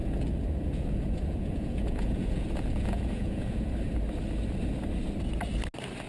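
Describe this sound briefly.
GMC Yukon driving slowly over a rough, wet dirt trail.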